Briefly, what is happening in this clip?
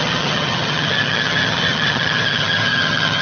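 Small stationary petrol engine running steadily, driving a homemade bandsaw. A higher whine rises and drops out in long stretches and sags a little in pitch at times as the blade cuts through wood.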